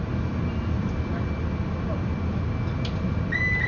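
Rear exit door chime of a New Flyer Xcelsior XN40 bus, sounding as the doors are about to close: two short high beeps and then a longer held tone near the end. It plays over the bus's steady low rumble, with a sharp click shortly before.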